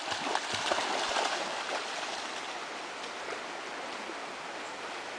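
German Shorthaired Pointer puppy splashing through shallow stream water in irregular splashes for about the first two seconds, then the steady rush of the flowing stream.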